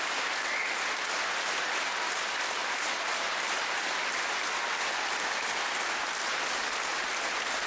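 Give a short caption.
Concert-hall audience applauding.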